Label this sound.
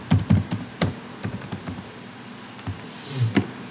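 keyboard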